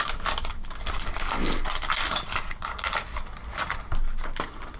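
Foil wrapper of a Pokémon trading-card booster pack crinkling and rustling in the hands as the opened pack is handled and the cards are pulled out, a quick run of crackles.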